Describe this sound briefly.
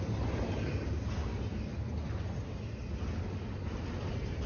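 Double-stack intermodal freight train rolling past close by: a steady rumble of steel wheels on the rails as the container well cars go by, with a few faint clicks.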